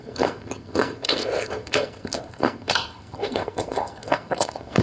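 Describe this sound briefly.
Close-miked eating sounds of a person biting and chewing raw green chillies with chicken liver curry.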